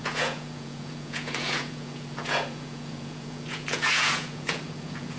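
Soft swishes and breaths of a karate practitioner moving through a form in slow motion. There are a handful of short rushes of noise, the strongest about three and a half seconds in and near the end, over a steady low hum.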